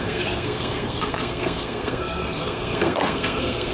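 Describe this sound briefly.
A handful of short, light clicks and taps from chainsaw parts being handled and fitted by hand during carburetor reassembly, over a steady background hiss.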